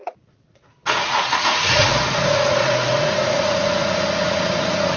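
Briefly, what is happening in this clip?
A few faint clicks.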